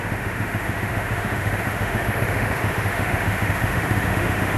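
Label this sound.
motorcycle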